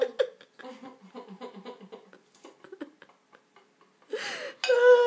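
A woman giggling and breathing in short bursts through a mouth stuffed full of Maltesers, then near the end a louder vocal sound sliding down in pitch as she takes the sweets out.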